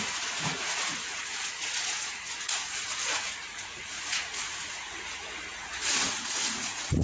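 Thin plastic bag covering a TV screen rustling and crinkling as it is handled. A louder voice comes in near the end.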